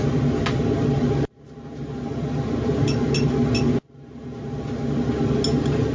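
Steady low room hum with a few light clinks of dishes and tableware. It cuts out abruptly twice and fades back in each time.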